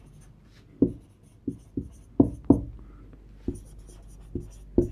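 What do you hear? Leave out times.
Marker writing on a whiteboard: irregular short strokes and taps of the tip as the letters are written, with brief pauses between words.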